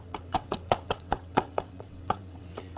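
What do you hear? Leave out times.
Taping knife knocking and scraping against the sheet-metal edges of a drywall mud pan while working joint compound.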